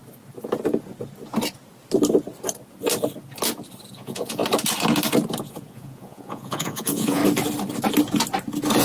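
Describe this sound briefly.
Irregular light clicks, taps and short scrapes of small hard objects being handled, coming in bunches with short pauses between.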